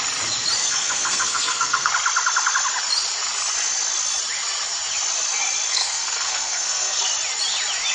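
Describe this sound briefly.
Insects chirping.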